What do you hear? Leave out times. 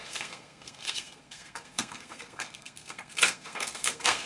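Handling noises of a spiral notepad and a small stainless steel multitool: scattered rustles and light clicks.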